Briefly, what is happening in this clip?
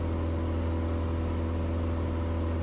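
Cessna 172's piston engine and propeller droning steadily, heard inside the cockpit.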